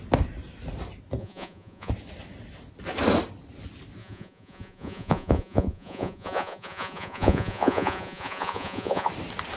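Fabric rustling and soft handling clicks as a garment is unfolded and smoothed out on an ironing board, with one brief louder swish of cloth about two and a half seconds in.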